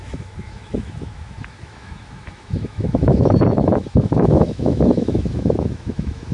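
Rustling and wind buffeting on a handheld microphone during a walk outdoors, with a dense run of irregular crackles loudest through the middle of the stretch.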